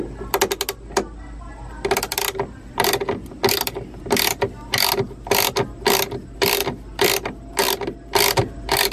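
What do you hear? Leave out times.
Hand socket ratchet clicking as it is worked back and forth to tighten the bolt on a grounding post holding a ground wire terminal.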